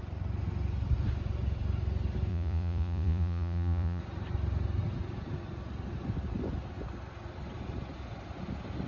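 Suzuki Jimny JB23's 660 cc turbocharged three-cylinder engine idling: a steady low rumble, a little louder in the first half.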